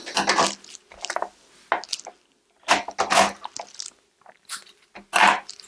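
Paper, cardstock and adhesive tape being handled by hand: a string of irregular rustling noises, the loudest about five seconds in.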